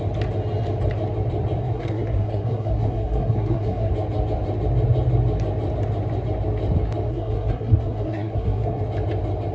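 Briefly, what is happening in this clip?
A steady low rumble runs throughout. Over it come intermittent scraping and crackling as hardened fiberglass strands are cut and torn from the edge of a motorcycle helmet shell with a hand tool.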